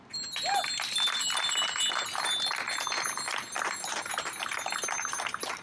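A crowd clapping and ringing many bicycle bells together, starting about half a second in and easing off near the end.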